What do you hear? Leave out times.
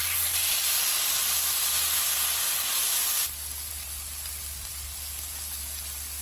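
Marinated sirloin steak sizzling on a hot Weber Traveler flat-top griddle.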